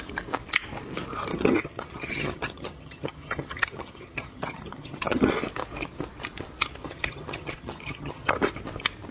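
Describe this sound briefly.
Close-miked eating of spicy braised beef bone marrow: wet chewing, biting and mouth sounds as the soft marrow is scooped and sucked from the bone pieces, in an irregular run of small clicks and smacks with louder clusters now and then.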